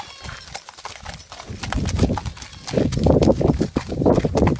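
Hoofbeats of a saddled horse walking on packed dirt, irregular footfalls that grow louder from about two seconds in.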